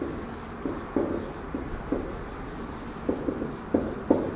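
Handwriting: a series of short, irregular writing strokes and taps, about ten in all, with quiet gaps between them.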